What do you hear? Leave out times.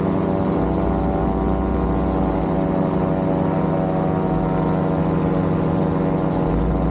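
Tandem paramotor's engine and caged propeller running steadily in cruising flight, an even drone with many evenly spaced overtones.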